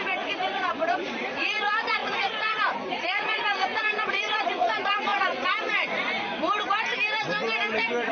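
Speech only: several people talking at once, with a woman's voice in front.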